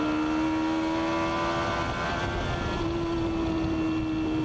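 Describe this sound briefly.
Yamaha R6 sport bike's inline-four engine at high revs on track, heard from onboard.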